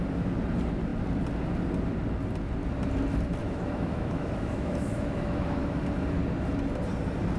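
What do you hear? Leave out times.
Steady road and engine noise heard from inside a moving car: a low rumble of engine and tyres on the road.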